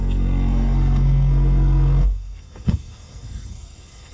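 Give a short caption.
Jensen 12-inch subwoofer with a burnt voice coil, still playing a 45 Hz test tone at full volume as a harsh, buzzy low drone.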